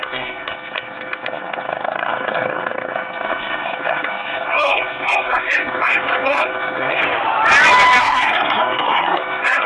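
Demolition derby cars' engines running in the dirt arena under a steady crowd din, with a voice talking over it, loudest about halfway through and again near the end.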